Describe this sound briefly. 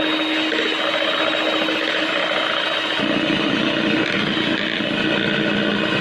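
Electric hand mixer beating egg whites to a foam.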